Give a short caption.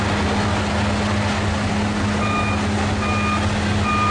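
SHANTUI DH17C2 bulldozer's diesel engine running steadily under load as it pushes sand and rock.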